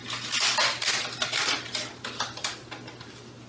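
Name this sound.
plastic packaging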